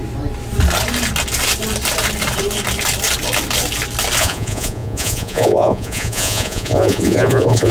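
Plastic wrapper of a trading-card pack crinkling as it is handled and worked open. A man's voice sounds twice in the second half, the first time loudest.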